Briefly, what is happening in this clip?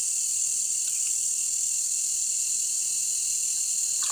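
Steady high-pitched chorus of night insects at a tropical riverbank.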